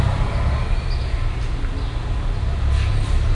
cologne, south, severinskloster, verkehr und tauben - koeln, sued, severinskloster, glocken
mittagsglocken von st. severin, schritte und radfahrer
soundmap nrw - social ambiences - sound in public spaces - in & outdoor nearfield recordings